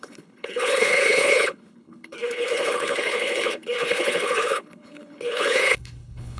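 Electric sewing machine stitching a seam in four short runs, its motor whine rising in pitch as each run starts, with brief pauses between them.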